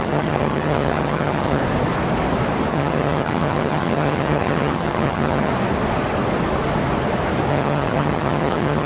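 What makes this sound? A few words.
stream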